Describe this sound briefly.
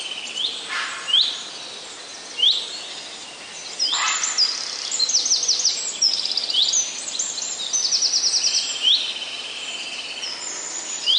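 Several small birds chirping, with quick sweeping calls and fast trills overlapping one another, and a few sharp clicks.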